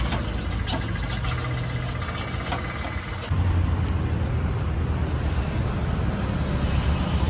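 Light metallic clicks and taps of hand tools at a bench vise. About three and a half seconds in, these give way to a louder, steady low rumble of road traffic.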